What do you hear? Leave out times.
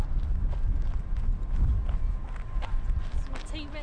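Wind buffeting the microphone with a loud, uneven rumble, over footsteps crunching on gravel.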